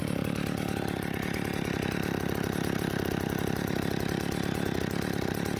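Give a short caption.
McCulloch President two-stroke chainsaw idling steadily.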